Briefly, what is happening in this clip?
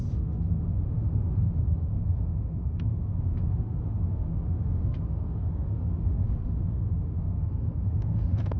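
Steady low road and engine noise inside a moving car's cabin.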